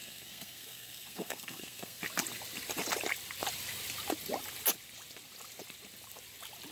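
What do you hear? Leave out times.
Steady trickle of water running into a koi pond.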